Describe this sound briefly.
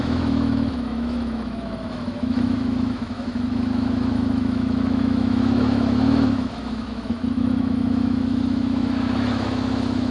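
Yamaha XTZ750 Super Ténéré's parallel-twin engine running under way on a dirt track.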